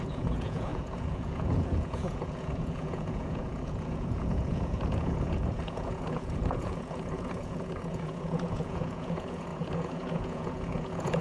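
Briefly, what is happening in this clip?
Fat bike riding a dirt track: wide knobby tyres rolling over dirt and small stones with a steady rumble and drivetrain rattle.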